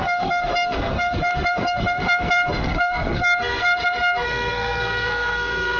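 Vehicle horns honking in a celebrating convoy: rapid short toots, several a second, for about four seconds, then the horns held in a long steady blast, with a higher horn joining near the end.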